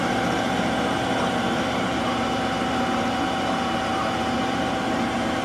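Bridgeport vertical milling machine running steadily: an even mechanical hum with several constant tones as the end mill cuts a bevel into a 1911 pistol frame's magazine well.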